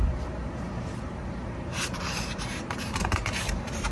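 A picture-book page being turned: paper rustling, with a cluster of short crackles from about two seconds in.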